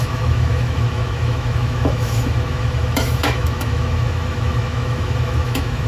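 Steady low hum with a few light clicks and knocks as cut shiitake pieces are handled on a wooden cutting board; the sharpest are a quick pair just past the middle.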